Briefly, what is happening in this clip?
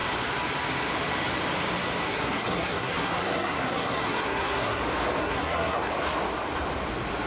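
Orange KiHa 40-series diesel railcars pulling away.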